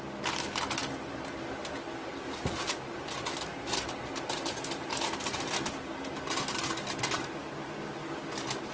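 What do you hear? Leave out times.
Aluminium foil crinkling in short, irregular bursts of crackle as it is pressed and folded over small metal llanera molds.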